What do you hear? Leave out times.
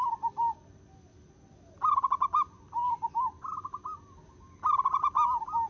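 Zebra dove cooing.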